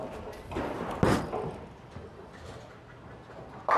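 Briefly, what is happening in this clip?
A bowling ball is thrown.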